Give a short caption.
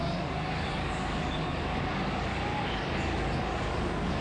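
Go-kart engine heard onboard during hot laps.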